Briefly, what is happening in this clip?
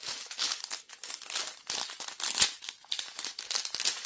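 Small clear plastic zip bags of round diamond-painting drills crinkling as they are handled and flipped through: a dense, irregular crackle.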